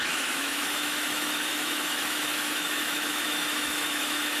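Food processor running steadily, chopping a wet basil and garlic paste; its motor starts at the opening and settles into a steady hum about half a second in.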